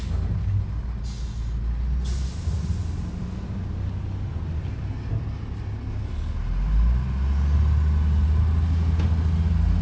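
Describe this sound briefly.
Heavy diesel earthmoving machinery running steadily.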